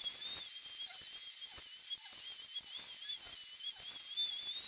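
Plunge router fitted with a large-diameter 1-inch straight bit, starting suddenly and running at speed with a high whine that wavers slightly in pitch as it cuts into walnut.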